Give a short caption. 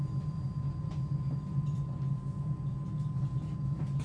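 Inside a Stockholm commuter train carriage.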